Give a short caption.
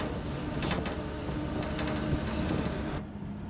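Pickup truck engine running steadily on the road, with wind and road noise.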